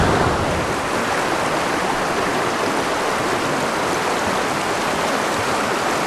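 Small rocky headwater creek running over a shallow riffle: a steady rush of flowing water.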